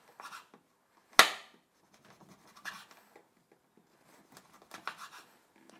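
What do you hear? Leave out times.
Chef's knife slicing through dry, hard biltong on a wooden cutting board.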